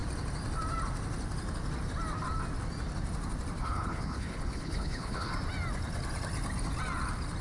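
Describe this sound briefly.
Ornithopter's geared brushless motor and flapping wings passing close.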